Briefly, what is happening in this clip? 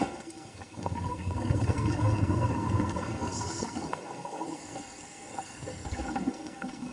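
Scuba regulator breathing underwater: a hissing inhale.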